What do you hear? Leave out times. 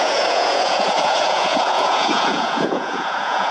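Jet engines of a Jet2 Boeing 737 landing and rolling out along the runway.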